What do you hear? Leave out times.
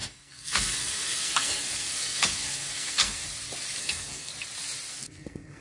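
Wood chips being scraped and pushed across a floor with a long-handled tool.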